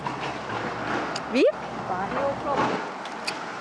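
Speech outdoors: a voice asks "Wie?" with a sharply rising pitch about one and a half seconds in, and other talk follows, over a steady background of street and traffic noise.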